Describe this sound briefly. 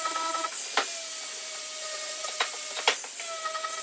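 Workshop noise: wooden pieces knocked and shifted on a workbench.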